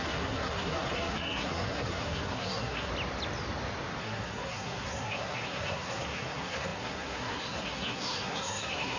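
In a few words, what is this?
ocean surf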